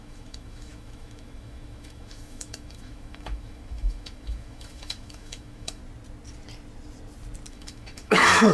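Soft, sparse clicks and rustles of trading cards and packs being handled, then near the end a person coughs loudly once.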